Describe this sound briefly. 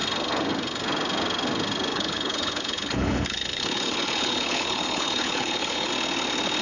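Comacchio MC 12 crawler drilling rig drilling self-drilling hollow-bar anchors into a shotcrete-faced wall: continuous rapid hammering of the rotary-percussive drill head over the steady running of the rig's engine.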